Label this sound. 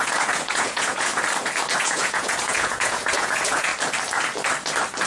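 applause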